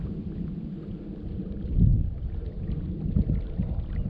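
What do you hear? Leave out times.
Wind buffeting the microphone: an uneven low rumble that surges in gusts.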